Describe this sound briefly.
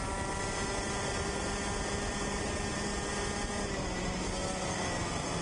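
Rotax Minimax 125cc single-cylinder two-stroke kart engine at racing speed, heard from on board.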